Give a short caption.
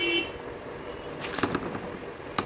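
Cylindrical lithium cell being fitted into a plastic battery holder: a scatter of sharp clicks and plastic taps.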